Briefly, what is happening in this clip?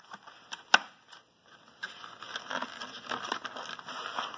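Stiff white paperboard packaging being folded and creased by hand on a tabletop: irregular scraping and rustling of the card, scattered with sharp clicks and taps.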